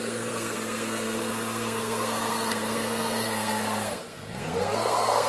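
Diesel engine of a JCB backhoe loader running steadily while it pushes earth with its front bucket. About four seconds in the sound dips briefly, then the engine revs up and runs louder as the loaded bucket is raised.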